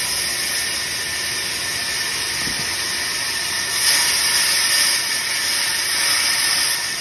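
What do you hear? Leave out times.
Vertical band saw running and cutting through a wooden block for a cricket bat.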